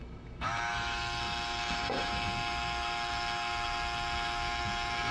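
Philips Norelco Bodygroom BG2030 trimmer's small electric motor switching on under a second in, gliding briefly up in pitch, then running at a steady whine on its newly fitted battery pack, showing the repair has brought it back to life. A single light tick about two seconds in.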